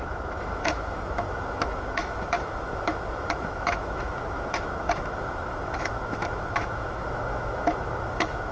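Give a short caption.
Campfire crackling and popping, a quick irregular run of sharp snaps as damp raw firewood burns and smokes heavily.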